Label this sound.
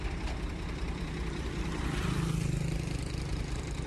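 diesel engine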